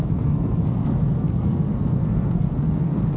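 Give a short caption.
Motorcycle under way at an even pace: the engine runs steadily under a low rumble of wind noise on the microphone, with no gear changes or let-ups.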